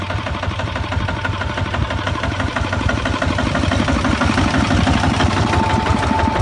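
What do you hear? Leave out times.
Single-cylinder diesel engine of a Kubota two-wheel walking tractor idling with a fast, even chugging.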